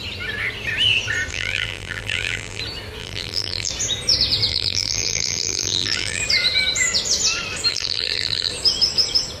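Birds singing and chirping in open country, several overlapping calls with short gliding notes, turning to rapid trilled phrases from about four and a half seconds in, over a faint low rumble of outdoor noise.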